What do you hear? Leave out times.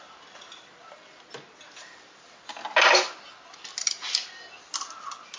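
Intake hose and clamp hardware being handled at the throttle body: scattered small plastic and metal clicks and rattles.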